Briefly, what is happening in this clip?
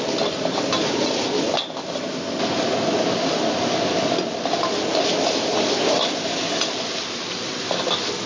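Stir-frying in an iron wok over a high-powered gas burner: food sizzling continuously while the metal ladle clinks and scrapes against the wok.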